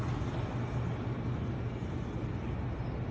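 Steady road traffic noise with a constant low hum, with no distinct events standing out.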